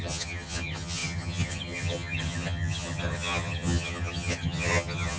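Small songbirds chirping, a quick run of short falling chirps repeating several times a second. Rustling footsteps in dry grass go along with it, and there is one low thump about four seconds in.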